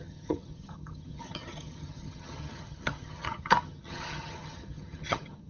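Glass food-storage containers with plastic snap lids being handled and opened on a wooden desk: a lid worked off and scattered clicks and knocks of plastic and glass, the loudest about three and a half seconds in.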